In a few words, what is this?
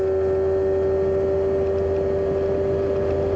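aircraft engine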